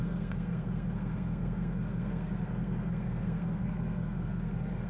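Steady low rumble of a car driving: engine and road noise, with a faint click near the start.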